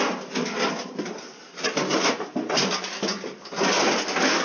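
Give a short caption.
Repeated metal clanking and knocking as a stainless steel barbecue is dismantled.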